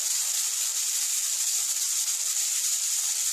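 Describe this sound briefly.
Chopped tomato frying in hot mustard oil and ghee in a nonstick pan: a steady, even sizzle.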